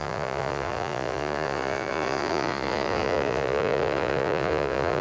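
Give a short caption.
Radio-controlled FMS T-28 Trojan warbird model making a pass overhead.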